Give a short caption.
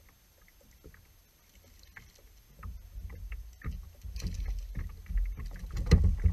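Water splashing and slapping against the plastic hull of a Hobie Pro Angler 12 fishing kayak, with scattered knocks and clicks over a low rumble.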